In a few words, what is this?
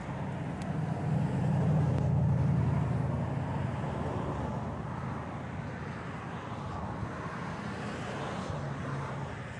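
engine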